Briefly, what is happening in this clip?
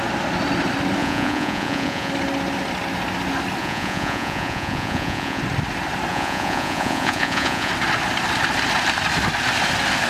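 Kobelco SK200 hydraulic excavators' diesel engines running steadily as they dig and load sand.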